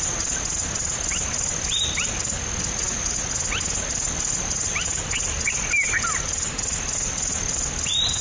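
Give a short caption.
Outdoor bush ambience: insects chirping in a fast, even pulse.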